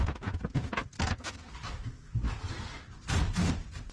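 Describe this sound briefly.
Mahogany boards and a plywood template being handled and laid on a plywood workbench: an irregular run of wooden knocks and thumps.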